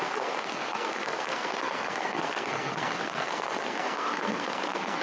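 Steady heavy rain pattering, a dense hiss of fine drops, with one brief louder sound just before the end.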